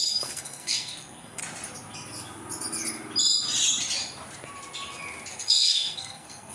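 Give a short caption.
Fischer's lovebirds chirping.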